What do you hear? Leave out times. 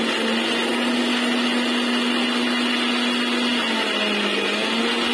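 Electric mixer grinder running, grinding bread into breadcrumbs.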